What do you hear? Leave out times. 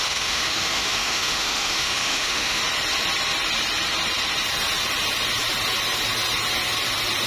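Band sawmill blade sawing lengthwise through a dry teak log: a steady, even sawing noise that does not let up, over the low hum of the mill's drive.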